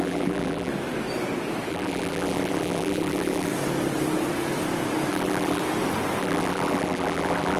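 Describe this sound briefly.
Steady road traffic noise from cars passing on a busy multi-lane city road.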